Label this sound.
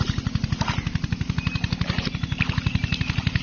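engine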